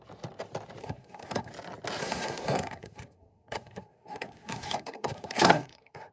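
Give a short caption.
Funko Pop packaging being opened by hand: the cardboard box handled and the clear plastic insert around the vinyl figure pulled out and apart, a busy run of crinkling, clicks and scrapes.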